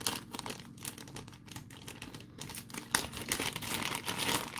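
Small clear plastic parts bag crinkling as fingers handle it and pick out small plastic button pieces: a dense run of fine crackles, louder in the second half.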